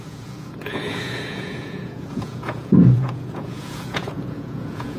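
Paper book pages being leafed through by hand: a soft rustle of paper about a second in, a few light handling clicks, and one short, louder low sound about three seconds in.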